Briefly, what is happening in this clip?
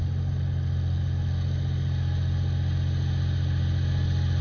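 Massey Ferguson 2640 tractor's six-cylinder diesel engine running steadily under load, growing louder as the tractor comes close towing a land leveller.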